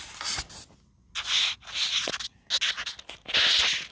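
Styrofoam packaging rubbing and scraping as the box and tray are handled: about five short scratchy rubs, the loudest near the end.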